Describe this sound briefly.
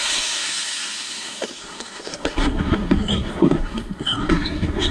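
Feelfree Lure 11.5 fishing kayak dragged along a rocky dirt path on its keel wheel.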